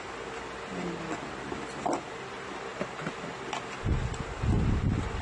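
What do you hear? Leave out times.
Hands handling a black plastic packaging tray and film viewer.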